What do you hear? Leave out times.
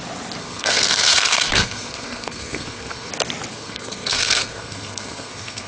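A cat biting and tearing at blades of cat grass, giving crunchy, rustling bursts.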